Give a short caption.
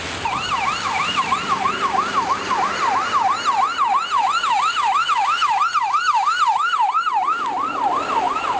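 Emergency vehicle sirens over road and engine noise.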